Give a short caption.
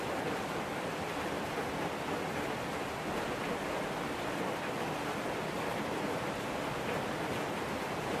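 Steady rain falling, an even hiss with no thunder or other distinct sounds.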